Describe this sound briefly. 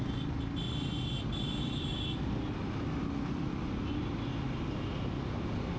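Royal Enfield Scram 411's single-cylinder engine running steadily while the motorcycle is ridden, mixed with wind and road noise.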